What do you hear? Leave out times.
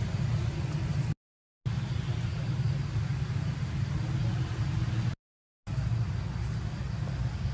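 Steady low rumble of outdoor background noise.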